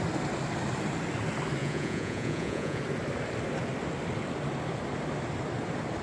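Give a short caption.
Shallow, rocky river running over and around boulders: a steady rush of flowing water.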